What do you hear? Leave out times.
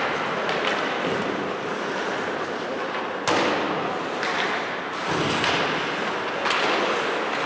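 Ice hockey play on the rink: skates scraping and carving across the ice in repeated swells, with several sharp knocks from sticks and puck.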